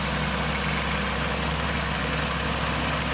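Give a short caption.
John Deere 4620 tractor's six-cylinder turbo diesel engine idling steadily, with a thin high whine above the engine note.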